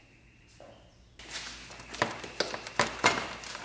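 Air intake duct being worked loose and pulled off the throttle body: rubbing and rustling of the duct, with several sharp knocks and clacks in the second half.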